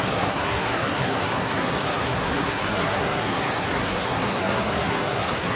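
A steady, even hiss with no distinct events and no monkey calls.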